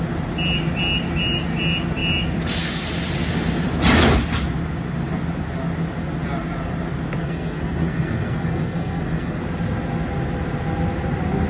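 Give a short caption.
Lisbon Metro train at a platform: a few short door-warning beeps.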